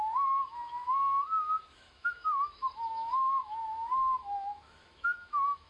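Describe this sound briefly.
A person whistling a simple tune in short phrases, one clear note at a time.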